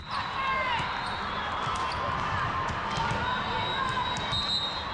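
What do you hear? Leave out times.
Indoor volleyball match: constant chatter of players' and spectators' voices, with the volleyball being hit and bouncing off the court.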